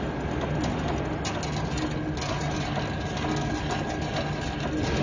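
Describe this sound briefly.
Chain link fence weaving machine running: a steady mechanical clatter of many small rapid clicks, with a faint steady high whine.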